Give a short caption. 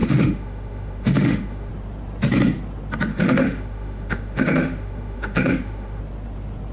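Steel wood chisel cutting into a softwood board, chopping and paring out a shallow recess.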